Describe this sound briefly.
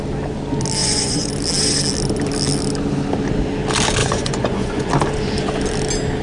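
Spinning reel being cranked against a hooked fish, its gears whirring.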